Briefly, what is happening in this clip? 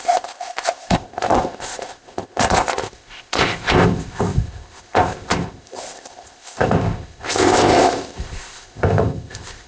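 Food preparation on a small galley counter: irregular knocks and clunks of a food container and a knife being handled on a wooden cutting board.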